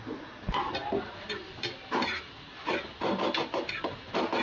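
Rolling pin knocking and clacking against the board as a roti is rolled out: sharp, irregular knocks, coming quicker, about five a second, in the second half.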